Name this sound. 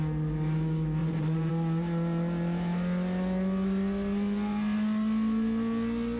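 race car engine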